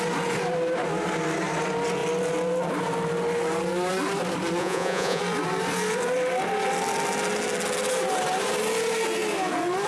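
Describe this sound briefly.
Several Formula Renault 3.5 single-seaters' V8 engines revving as the cars pull away down the pit lane. Their pitches rise and fall and overlap one another, over a steady low hum.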